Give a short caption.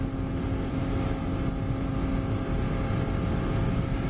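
TH-Automobile-tuned VW Bus at full throttle at very high speed, heard from inside the cabin. The engine note rises slowly and steadily as the van pulls from about 240 to 290 km/h, over heavy wind and road roar.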